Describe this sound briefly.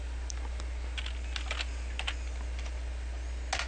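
A few faint keystrokes on a computer keyboard and mouse clicks, over a steady low hum.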